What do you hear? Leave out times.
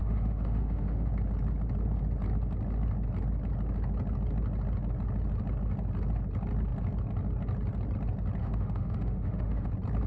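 Ford 302 V8 in an F150 pickup idling steadily at the exhaust while still warming up after a cold start.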